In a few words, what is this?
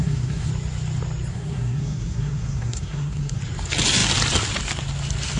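rustling leaves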